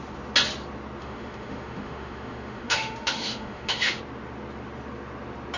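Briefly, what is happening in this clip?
Wok spatula scraping and clinking against a wok and a ceramic serving bowl as the stir-fry is scooped out: irregular sharp clinks in quick clusters, a few ringing briefly.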